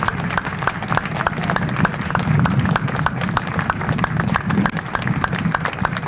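Audience applauding, with sharp individual hand claps standing out.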